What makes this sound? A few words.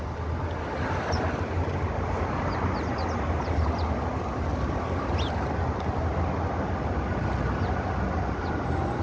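outdoor ambience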